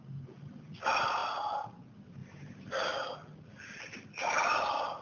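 A man's hard, breathy exhalations, three times, each under a second, while he strains to hold flexing poses.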